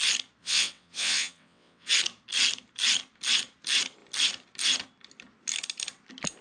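A hand socket ratchet clicking in quick back-and-forth strokes, about two a second, with a short pause about one and a half seconds in and a few lighter clicks near the end. It is running down the standpipe and dummy plug on a 6.0 Powerstroke cylinder head.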